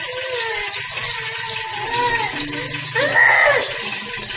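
Sliced onions sizzling as they fry in hot oil in an aluminium pot, a steady hiss. Two short voice-like calls stand out over it, one about halfway and one near the end.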